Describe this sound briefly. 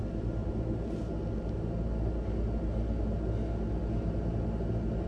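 Engine of a Terex Quadstar running steadily, with a few short clicks.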